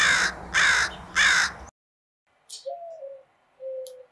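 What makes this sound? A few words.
crow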